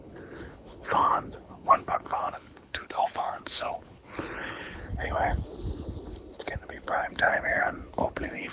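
A man whispering in short, quiet phrases, with a brief breathy hiss about four seconds in.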